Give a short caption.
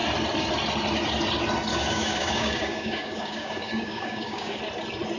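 Quench water spraying onto a small steel shaft on an induction hardening machine.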